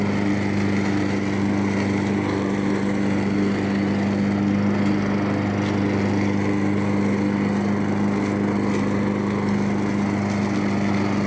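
Craftsman Eager-1 walk-behind gas lawn mower running steadily at an even pitch as it is pushed over leaves, sucking them up.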